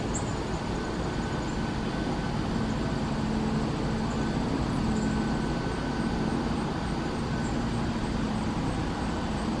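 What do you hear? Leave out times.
Steady outdoor ambience: a low, even rumble with a faint high insect trill pulsing rapidly over it. Three short, sharp high bird chips stand out.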